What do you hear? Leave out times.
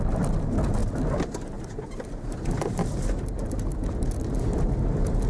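Mitsubishi Mirage engine heard from inside the cabin, driven hard on a grass course with revs rising and falling through gear changes, over the rumble of the car running on rough ground.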